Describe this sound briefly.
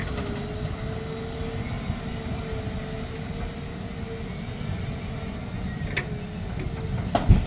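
Diesel dump truck engines running with a steady low rumble and a wavering whine, with two sharp knocks.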